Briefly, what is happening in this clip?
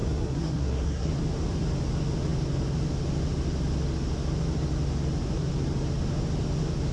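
Helicopter in flight heard from inside the cabin: a steady low drone of engine and rotor with an even hiss over it, unchanging in level throughout.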